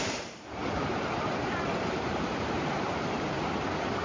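Rushing water of a small rocky cascade fades out in the first half second. Then a wide, shallow river runs steadily over rocks.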